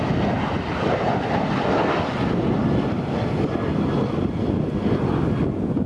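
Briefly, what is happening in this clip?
Boeing 737's CFM56 turbofan engines at takeoff thrust as the jet lifts off and climbs away: a loud, steady jet roar.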